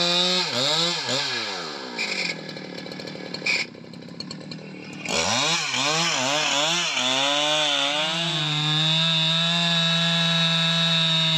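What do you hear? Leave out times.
Stihl MS 881 two-stroke chainsaw (121.6 cc) cutting into a thick tree trunk at full throttle. Several times the revs drop away and climb back up as the throttle is let off and squeezed again.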